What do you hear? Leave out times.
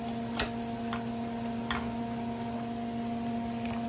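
Chicken deep-frying in a pot of hot oil, a steady sizzle and bubbling, over a steady hum. Several short clicks of metal tongs against a ceramic bowl as chicken pieces are turned in flour.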